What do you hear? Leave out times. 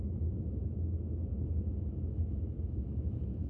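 Car driving on a paved road, heard from inside the cabin: a steady low rumble of engine and tyre noise.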